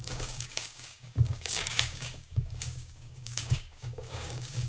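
Plastic shrink wrap being torn and peeled off a board-game box, crinkling and crackling irregularly, with a few dull knocks as the box is handled on the table.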